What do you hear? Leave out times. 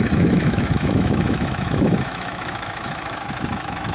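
Massey Ferguson tractor's diesel engine running steadily as the tractor approaches slowly, pulling a trailer stacked with hay bales.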